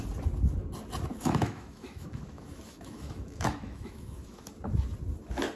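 Cardboard shipping box being torn open and its flaps pulled back, with a handful of sharp tearing and knocking sounds; the loudest comes a little after half a second in.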